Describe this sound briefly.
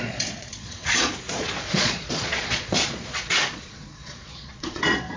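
A frying pan knocking and a utensil scraping as cooked rice is tipped out of the pan into a glass bowl: scattered short clinks and scrapes with pauses between them.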